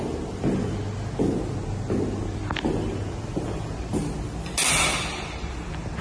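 Footsteps walking across a wood-look floor, a soft thud about every 0.7 seconds. A sharp click comes a little before halfway, and a louder brief rushing scrape comes near the end.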